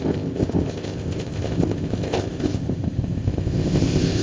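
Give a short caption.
A motor vehicle passes close by over general street noise.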